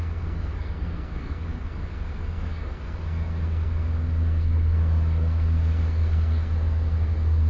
Dongshan Station, Yilan County - In the station platform
In the station platform, Environmental sounds of the station, Station broadcast messages, Train arrived, Binaural recordings, Zoom H4n+ Soundman OKM II
8 November 2013, 10:27